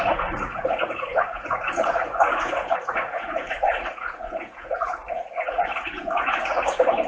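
Close-miked wet chewing of a mouthful of ramen noodles: a continuous run of small smacking, squelching mouth clicks.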